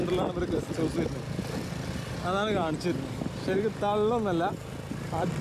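Motorcycle engine running steadily while riding, under a voice heard in phrases that waver up and down in pitch.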